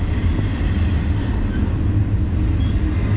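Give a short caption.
Double-stack intermodal well cars of a freight train rolling slowly past as the train comes to a stop: a steady low rumble of steel wheels on rail.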